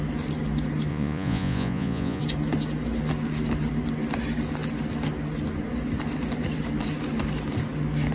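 Trading cards being thumbed through by hand: soft scattered clicks and slides of card stock against card, over a steady low hum.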